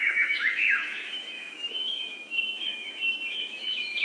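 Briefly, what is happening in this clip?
Songbirds singing faintly: two long trills of rapid notes that fall in pitch, with shorter whistled chirps between and after them.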